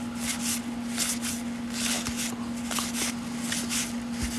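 1992 Topps baseball cards being thumbed off a stack one at a time in the hands, each card sliding off with a soft papery swish, about two to three a second. A steady low hum runs underneath.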